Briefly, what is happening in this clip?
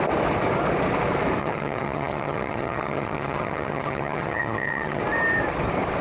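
Steady rush of water running into the river.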